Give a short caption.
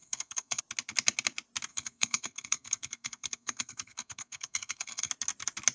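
Fast typing on a Redragon Castor K631 mechanical keyboard with Outemu Red linear switches and double-shot ABS keycaps: a dense stream of key clacks.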